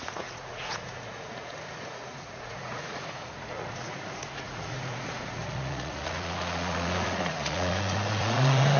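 Jeep Cherokee XJ engine revving in waves as the lifted truck crawls through brush. The revs climb in pitch and loudness through the second half, dip briefly near the end, then rise higher.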